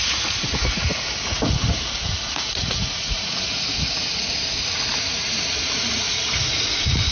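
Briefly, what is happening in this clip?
Pork chops sizzling on the grate of a portable gas grill: a steady frying hiss that is strongest early on and fades slowly.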